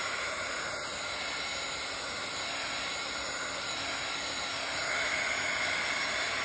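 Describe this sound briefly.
Craft heat tool blowing steadily to dry the page.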